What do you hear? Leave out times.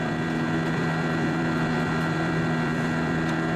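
Airbus A320-232 cabin noise heard beside the wing: the IAE V2500 turbofans running steadily at climb power, a constant drone with a low hum that beats slowly and a high engine whine over the rush of air.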